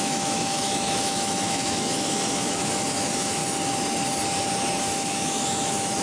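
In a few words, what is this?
spray gun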